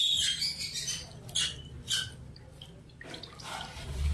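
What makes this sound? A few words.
lovebird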